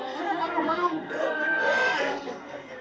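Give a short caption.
Many voices talking over one another in a crowded room, a steady mix of overlapping chatter.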